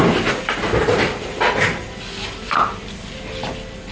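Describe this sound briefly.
A round plastic lid pressed and twisted through rolled dough onto a plastic cutting board to cut a circle: scraping and rubbing.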